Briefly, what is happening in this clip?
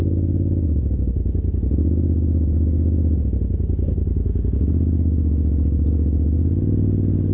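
Polaris RZR side-by-side's engine running on the trail under changing throttle, its pitch dropping off and climbing back several times, with light rattling over the top.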